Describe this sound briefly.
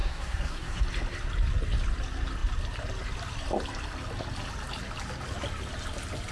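Sea water lapping and trickling against the pier and the hulls of moored wooden boats, over a low uneven rumble.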